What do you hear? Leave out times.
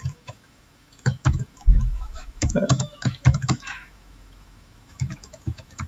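Computer keyboard typing: runs of quick keystrokes in several bursts.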